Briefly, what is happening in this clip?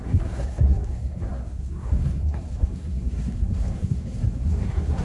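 Footsteps along a carpeted corridor with the rustle and knock of carried bags, a run of irregular dull thumps.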